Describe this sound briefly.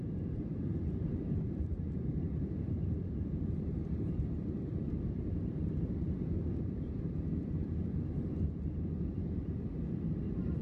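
Airbus A321's CFM56 jet engines heard inside the cabin, spooling up for takeoff.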